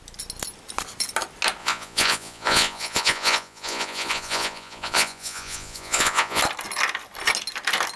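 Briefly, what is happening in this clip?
A bunch of keys jangling, with scattered metallic clicks and scrapes, as a key is worked in a front-door deadbolt in fumbling attempts to lock it.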